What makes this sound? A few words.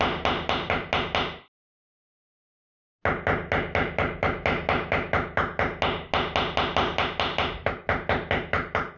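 mallet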